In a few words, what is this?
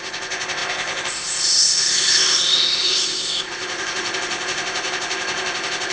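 knife sharpener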